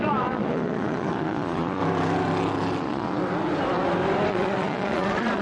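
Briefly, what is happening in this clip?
Midget race car engines running at racing speed on a dirt oval, their pitch rising and falling as the cars accelerate and back off.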